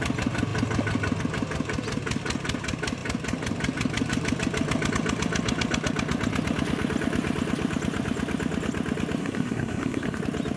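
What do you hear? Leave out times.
A small tractor's diesel engine running steadily close by, with a fast, even chugging beat.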